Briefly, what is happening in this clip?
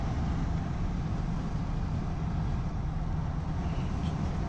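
Steady low road, tyre and engine rumble inside the cab of a 2019 Chevrolet heavy-duty pickup with the Duramax L5P 6.6-litre V8 turbodiesel, driving at about 50 mph.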